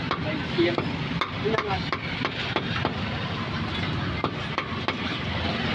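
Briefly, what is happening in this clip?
A cleaver chopping meat on a chopping board.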